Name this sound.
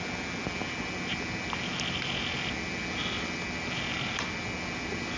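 camcorder noise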